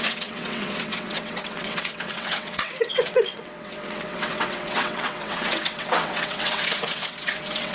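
Crinkly foil snack wrapper rustling and crackling as hands dig cookies out of it.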